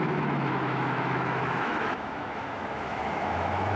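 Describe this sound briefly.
A series of car engines: a Porsche 718 Cayman GT4 pulling away.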